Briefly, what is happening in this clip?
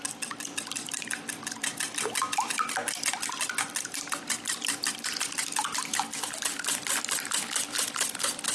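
Wire whisk beating raw eggs and pandan extract in a glass bowl: fast, irregular clicking of the wires against the glass with wet slapping of the liquid.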